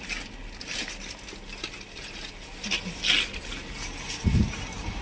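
Packaged snacks being handled in a shop: scattered crinkles, clicks and rustles of wrappers and boxes, with a dull thump about four and a half seconds in.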